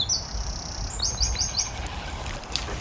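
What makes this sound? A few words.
bird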